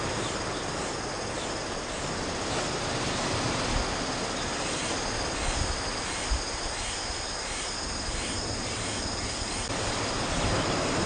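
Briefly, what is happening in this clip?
Open-air shoreline ambience.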